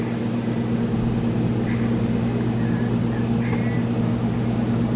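A steady low mechanical hum that holds one pitch, with a few faint short chirps between about two and four seconds in.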